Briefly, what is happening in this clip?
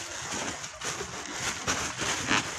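Plastic bags rustling and crinkling in irregular crackles as they are crumpled and pushed into a mesh sack to pack a homemade ball.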